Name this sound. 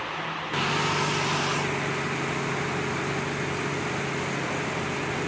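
car engine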